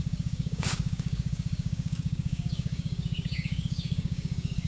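A small engine running steadily, a low rapid throbbing. There is a sharp click about a second in and faint high chirps near the middle.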